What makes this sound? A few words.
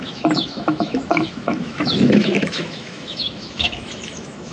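caravan hatch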